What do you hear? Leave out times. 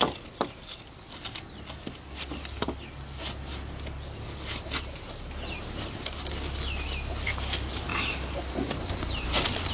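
Split bamboo strips clattering and tapping against each other as they are picked up and laid out on the ground, in irregular knocks.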